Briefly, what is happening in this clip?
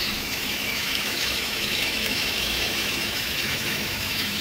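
Bachmann HO-scale John Bull model train running on its track past the microphone: a steady rattling hiss of small wheels and gearing with a faint motor hum underneath.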